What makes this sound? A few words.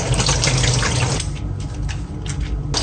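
water tap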